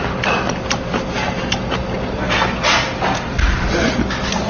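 Eating sounds: chewing and small mouth clicks, with light taps of chopsticks on dishes and a single low thump about three and a half seconds in, over a steady low hum.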